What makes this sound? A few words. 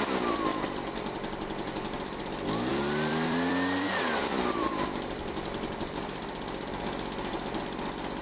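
leaf blower engine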